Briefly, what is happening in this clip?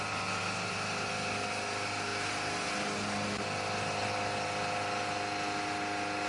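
CNC milling machine running: steady spindle and cutting noise with several held whining tones as the cutter machines a metal workpiece.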